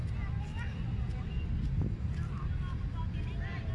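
Wind rumbling on a Huawei Nova 3i smartphone's microphone, a steady, uneven low buffeting, with faint voices in the background.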